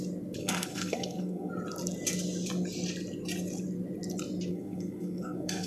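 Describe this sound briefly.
Close-up eating sounds: wet chewing and lip smacks from someone eating grilled fish and arugula leaves, as small clicks and ticks over a steady low hum.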